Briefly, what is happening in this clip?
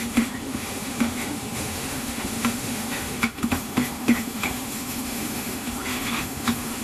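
Food sizzling in a wok while a metal spatula scrapes and knocks against the pan in quick, irregular strokes as it is stir-fried.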